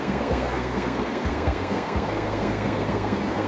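Steady, even rush of a flowing river.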